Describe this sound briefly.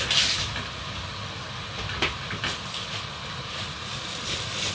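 Plantain slices frying in a pot of hot oil, a steady sizzle, broken by a few sharp clatters of utensils and dishes.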